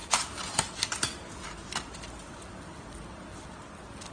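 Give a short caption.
Aluminium foil crinkling and crackling under a naan as a hand tears pieces off it.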